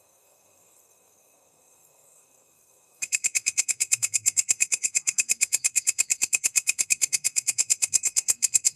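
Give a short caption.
Walang kecek katydid calling.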